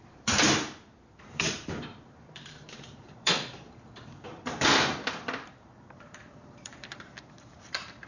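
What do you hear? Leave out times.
Hand tools being handled at a motorcycle engine.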